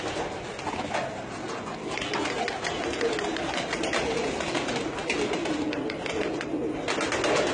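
A flock of domestic pigeons cooing, with many short clicks and taps mixed in.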